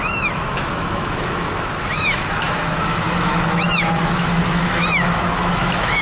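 Newborn kittens mewing: four short, high-pitched cries that each rise and fall, one every second or two.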